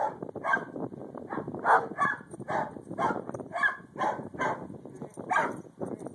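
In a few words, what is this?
dog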